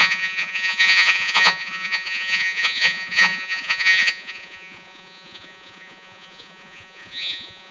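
Metal spoon stirring ice cubes in a tall drinking glass, with quick clinks and a light ringing of the glass, stopping about four seconds in.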